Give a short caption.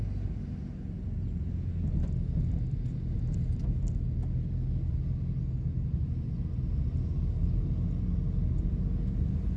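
Car engine running and tyres rumbling on the road, heard from inside the cabin as a steady low drone, with a couple of brief louder bumps.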